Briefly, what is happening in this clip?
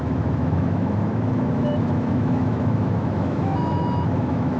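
Steady road, tyre and engine noise inside a car's cabin at motorway speed, a low even rumble with a faint engine hum.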